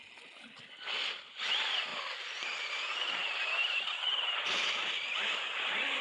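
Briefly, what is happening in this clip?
Brushless electric motor of an Axial SMT10 RC monster truck whining as it spins its tyres through slush and ice, with the hiss of slush spraying.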